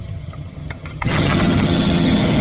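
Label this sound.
brush cutter engine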